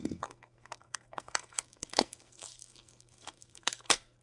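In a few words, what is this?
shrink wrap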